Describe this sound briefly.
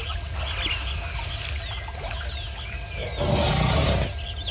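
Elephants wading in a waterhole.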